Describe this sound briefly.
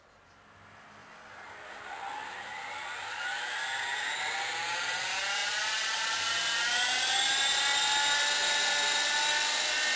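Electric RC helicopter's motor and gear train whining as the rotors spin.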